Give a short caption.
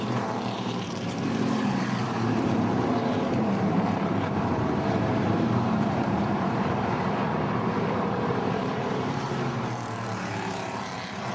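A pack of hobby-class stock cars racing, their engines running hard together in a continuous drone. The pitch keeps sweeping up and down as cars accelerate and pass.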